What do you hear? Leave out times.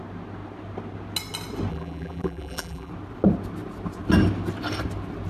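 Rusty steel pistol parts being handled at a workbench.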